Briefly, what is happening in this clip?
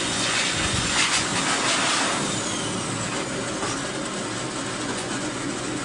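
Pet grooming blow dryer running.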